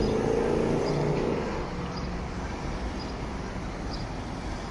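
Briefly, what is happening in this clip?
Road traffic on a city street.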